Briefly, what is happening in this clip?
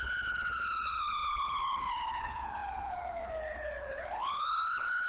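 Police siren wailing: each cycle rises quickly.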